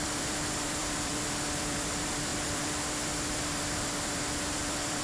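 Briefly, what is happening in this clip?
Electric RC model P-51D Mustang in flight, heard from an onboard camera: the brushless motor and propeller hold a steady whine over rushing air noise.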